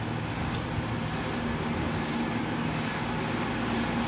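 Steady low rumble of road traffic, with a faint steady hum joining about two seconds in.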